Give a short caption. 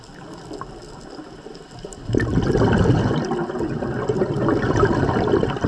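Scuba diver breathing through a regulator underwater.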